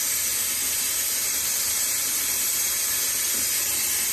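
Kitchen tap running into a sink as it fills with water, a steady hiss that cuts off abruptly near the end when the tap is turned off.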